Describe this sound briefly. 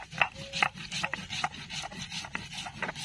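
Stone roller scraping back and forth over wet cumin seeds on a flat grinding stone (shil-nora), crushing them into a paste.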